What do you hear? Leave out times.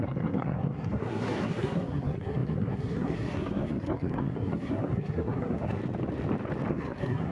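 Steady wind buffeting the microphone of a moving motor scooter, with the scooter's engine and road noise underneath.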